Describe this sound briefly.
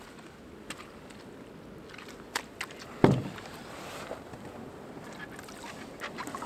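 Handling noises as a backpack is shouldered and a canoe is hoisted overhead and carried: knocks and thumps of the canoe hull and gear.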